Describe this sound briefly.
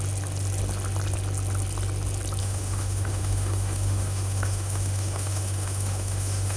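Potato curry in a thin, watery gravy simmering in a pan, with faint bubbling and small pops, over a steady low hum.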